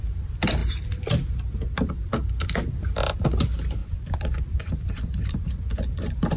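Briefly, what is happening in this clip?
Irregular clicks, taps and light rattles of small metal and plastic gas blowback pistol parts and a pin punch being handled, worked and set down on a cutting mat, a few clicks sharper than the rest, over a steady low hum.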